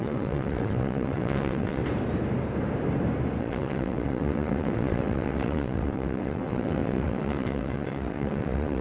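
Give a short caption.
Norfolk Southern intermodal freight train's container cars rolling steadily across a steel truss railroad bridge: a continuous rumble of wheels on rail, with a few faint clacks.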